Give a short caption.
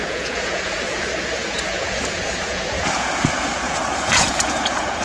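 Dry wooden sticks and branches clattering and cracking as they are dropped and laid onto a pile on the ground: a scatter of sharp knocks and snaps.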